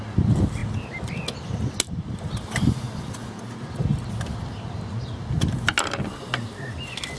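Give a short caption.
Handling noise from a metal meter front plate being worked by hand with a screwdriver: rubbing, light knocks and a few sharp metallic clicks.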